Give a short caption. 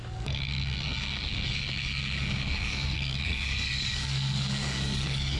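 80 hp outboard motor running a boat at speed, with water rushing past and wind buffeting the microphone.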